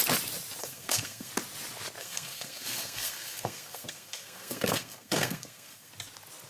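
Scattered knocks and thuds of footsteps on a hollow stage riser as people walk about, the loudest pair a little after four and a half seconds in.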